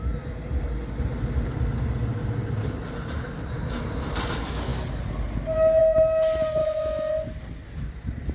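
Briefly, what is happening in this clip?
Heavy lorry diesel engines rumbling as trucks pull out and drive past.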